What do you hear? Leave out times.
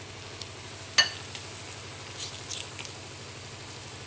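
Egg and tomato frying in a pan with a steady low sizzle while a slotted spatula stirs and scrapes through them.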